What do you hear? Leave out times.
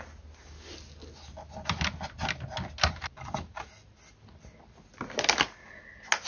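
A cat clambering through a wooden dollhouse: irregular light knocks, bumps and scraping rubs of its body and paws against the wooden walls and floors, coming in short scratchy clusters with a few sharper knocks.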